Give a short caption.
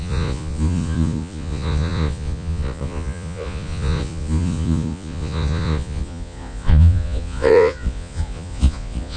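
Long-haired domestic cat purring while being stroked.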